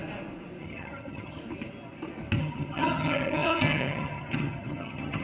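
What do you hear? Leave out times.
A basketball bouncing on a hardwood gym floor during play, heard as irregular thuds, with scattered voices of players and spectators around it.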